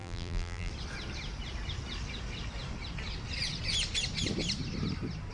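Birds chirping and calling in quick short notes, with a dense burst of chirps about three and a half seconds in, over a steady low rumble.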